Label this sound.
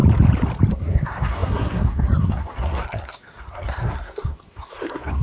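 fish splashing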